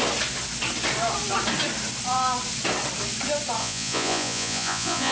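Thinly sliced beef brisket rolls and bean sprouts sizzling on a hot griddle plate over a gas burner, a steady frying hiss.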